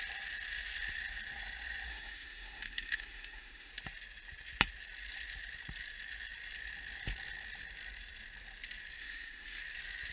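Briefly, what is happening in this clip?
Zipline trolley's pulley wheels running along the steel cable.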